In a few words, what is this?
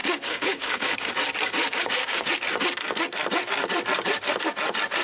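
hand saw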